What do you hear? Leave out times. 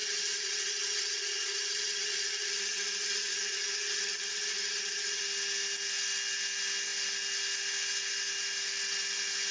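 Small milling machine running steadily.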